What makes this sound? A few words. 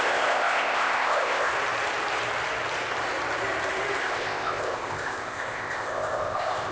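crowd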